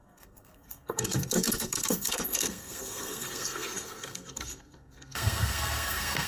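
Corgi's claws clicking and scrabbling rapidly on a plastic playground slide as it runs up it, a dense run of taps that then thins out. Near the end comes a low scraping rumble with one sharp knock.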